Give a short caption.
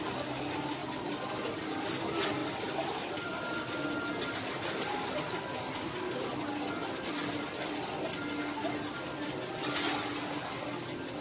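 Metal tokens clattering and clinking in a coin pusher arcade machine, a continuous jangle of coins dropping and sliding.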